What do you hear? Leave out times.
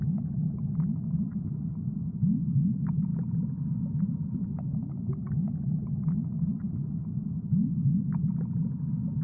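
Aquarium water ambience: a steady low rumble with scattered faint clicks.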